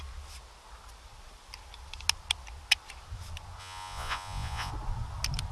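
Strong wind buffeting the microphone as a fluctuating low rumble, with a scattered series of light, sharp mechanical clicks.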